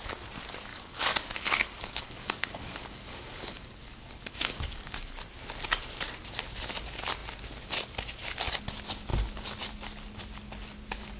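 Soft lightweight modelling clay squeezed, kneaded and pulled apart by gloved hands: scattered small crackles and soft tearing sounds.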